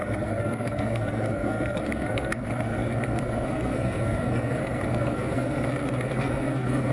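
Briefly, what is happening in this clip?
Formula 1 tunnel boat's two-stroke V6 outboard engine running hard at racing speed, heard from on board over a steady rush of noise.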